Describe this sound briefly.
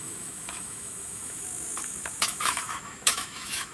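After a near-silent first moment, a steady high chirring of insects fills the background.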